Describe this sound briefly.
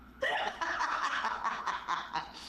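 People laughing: a couple of breathy bursts.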